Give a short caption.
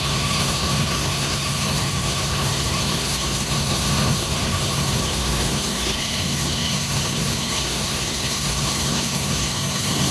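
Engine of a road-work machine running steadily.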